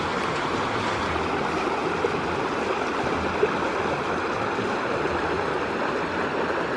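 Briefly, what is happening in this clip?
Shallow rocky mountain stream rushing over stones and boulders, a steady, even rush of water.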